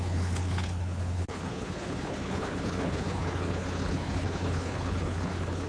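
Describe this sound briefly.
A motor yacht running at speed under way: a steady low engine drone under loud rushing wind and water.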